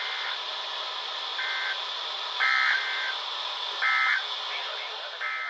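SAME end-of-message data bursts closing a NOAA Weather Radio Required Weekly Test, played by several Midland weather radios slightly out of step. They come as about five short, harsh two-tone bursts spread over the seconds, over steady radio hiss, and cut off suddenly at the end.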